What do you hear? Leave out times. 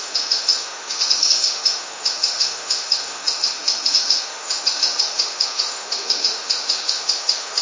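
Insects stridulating: a steady high-pitched buzz.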